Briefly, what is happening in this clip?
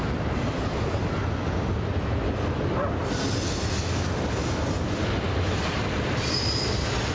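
Freight train rolling past: a steady rumble and clatter of wheels on rail, with high-pitched wheel squeal that comes and goes.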